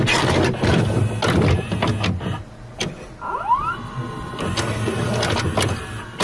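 VCR tape mechanism clicking and clunking as it goes from stop to play, with a short rising motor whine about three and a half seconds in.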